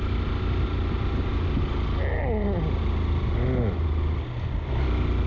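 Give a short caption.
Steady low rumble of a vehicle on the move, engine and road noise together.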